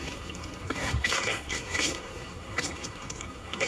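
Windshield washer fluid pouring from a plastic jug into a nearly empty plastic washer reservoir, a faint, uneven trickle and splash.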